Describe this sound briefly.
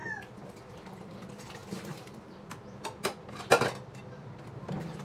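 Dishes and kitchenware knocking and clattering at a kitchen sink, in scattered sharp clanks, with a few short calls in the background.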